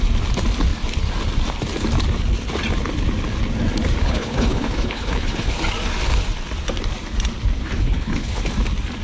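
Mountain bike riding over a dirt and rock trail: tyres crackling over the ground, with scattered clicks and rattles from the bike and a steady rumble of wind on the microphone.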